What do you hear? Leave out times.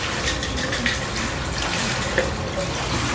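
Tap water running into a kitchen sink while something is washed under it, with splashing and scattered small knocks against the basin.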